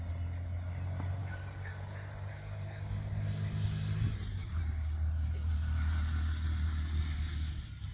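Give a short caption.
Honda Monkey's single-cylinder engine running as the small motorcycle is ridden across a field.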